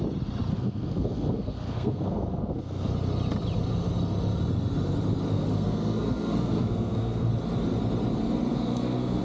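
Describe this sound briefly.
Benelli 502C motorcycle's parallel-twin engine running under way.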